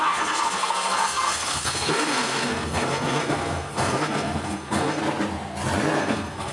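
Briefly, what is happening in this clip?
A drift car's LS V8 engine being cranked over and started.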